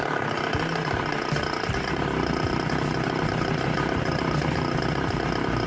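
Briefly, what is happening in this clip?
The go-kart buggy's small petrol engine idles.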